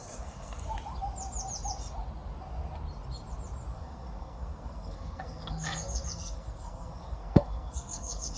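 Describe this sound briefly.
A songbird calling again and again in short groups of quick, falling high notes, over a low outdoor rumble.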